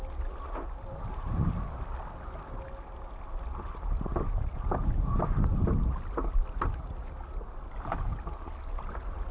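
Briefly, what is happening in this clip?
Wind buffeting the microphone and water rushing past during a downwind hydrofoil board run.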